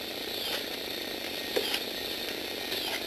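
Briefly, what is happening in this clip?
Lego Technic walking robot's small electric motor whining steadily through its train of plastic gears.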